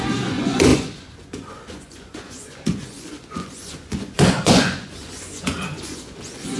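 Sharp slaps of strikes landing on a hand-held strike pad: one about a second in and two in quick succession past halfway, with fainter thuds and taps between.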